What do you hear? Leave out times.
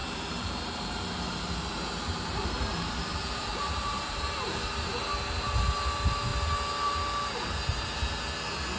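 Hobby CNC router carving a small test pattern in wood on a shallow, slow pass: the Bosch trim-router spindle runs with a steady whine while the stepper motors move the gantry, their pitch gliding up and down as the axes speed up and slow down.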